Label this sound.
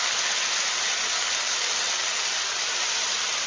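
frying food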